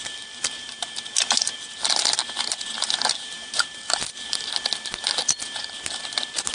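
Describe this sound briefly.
Rusty cast-iron parts and steel hand tools of a McCormick-Deering sickle blade grinder clinking, tapping and scraping against each other and the workbench as the grinder is taken apart by hand, in irregular clicks throughout.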